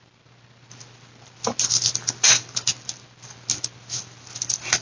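Sharp clicks, taps and scraping from a plastic paint squeeze bottle and tools being handled and set down on a work table, starting about one and a half seconds in, the loudest click about halfway through, over a faint low hum.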